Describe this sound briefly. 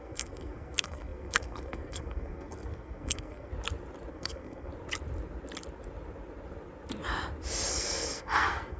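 Close-miked chewing of a puri-and-curry meal: a steady run of small, sharp, wet mouth clicks.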